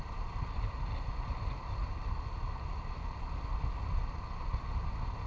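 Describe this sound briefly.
Motorcycle engine running steadily under way, with a rough wind rumble on the camera microphone.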